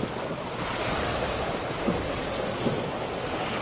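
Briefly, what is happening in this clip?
Waves and surf washing at a rough ocean inlet, with wind buffeting the microphone and a boat's engines running faintly underneath.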